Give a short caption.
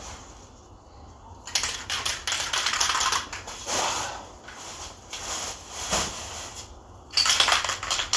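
Aerosol spray-paint can being shaken, the mixing ball rattling fast inside to mix the paint.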